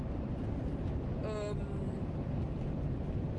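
Steady road and engine noise heard inside a moving motorhome's cab, a loud, even low rumble throughout.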